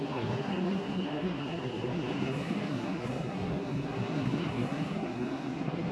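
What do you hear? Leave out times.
An R142 subway train pulling into the station with a steady low rumble.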